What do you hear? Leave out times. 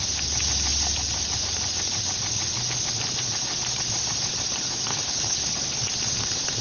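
A small twin-cylinder model steam engine running fast, its exhaust an even hiss.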